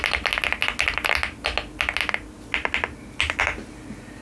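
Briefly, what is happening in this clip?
Rapid typing on a Leobog Hi75 mechanical keyboard with HMX Violet switches, a PC plate, a gasket-mounted aluminium case and Cherry-profile PBT keycaps.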